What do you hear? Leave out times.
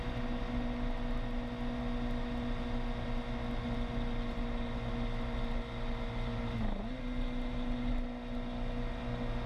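Motorbike engine running at a steady cruising speed, heard from a mounted camera.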